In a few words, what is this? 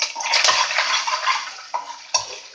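frying food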